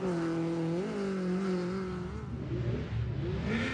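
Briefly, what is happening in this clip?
Drift cars sliding sideways at full throttle, their engines revving up and down at high rpm over the squeal of spinning tyres, across several passes.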